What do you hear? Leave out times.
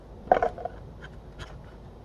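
A few scattered clicks and light knocks of hands handling the fuselage and canopy of an RC model airplane.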